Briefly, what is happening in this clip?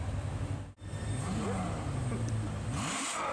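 Ferrari F12berlinetta's 6.3-litre V12 running at idle.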